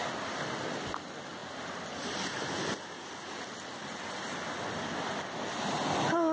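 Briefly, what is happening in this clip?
Small waves breaking and washing up a shingle beach, the surge swelling and easing in turn.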